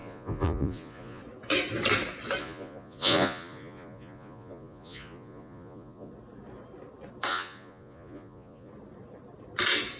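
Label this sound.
cutlery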